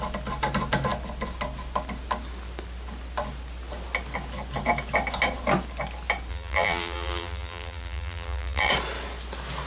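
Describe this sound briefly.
Screwdriver turning a receptacle's screw terminal down onto the neutral wire: a run of small irregular clicks and ticks as the screw turns and the tip reseats.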